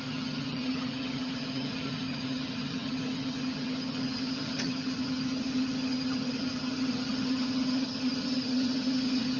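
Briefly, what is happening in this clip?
JKE inline powder-liquid mixer running with a steady motor hum and a faint high whine, growing gradually louder while powder is sucked down through its hopper into the liquid.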